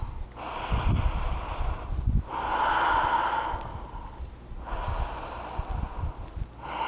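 A woman breathing slowly and audibly while holding a balance pose, drawn-out inhales and exhales of roughly two seconds each, about four in all. Two soft low thumps come about one and two and a half seconds in.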